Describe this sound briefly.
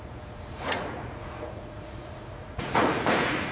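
Scattered metallic clicks and clanks of hand tools on metal assembly parts.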